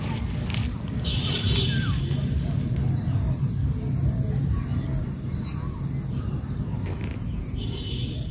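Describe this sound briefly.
Birds chirping now and then over a low steady rumble.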